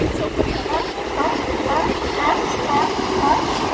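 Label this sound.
sea lion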